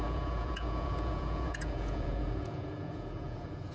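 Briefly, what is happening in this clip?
Goodman gas furnace running with a steady low hum and a high motor whine, powered up by pressing its new door switch.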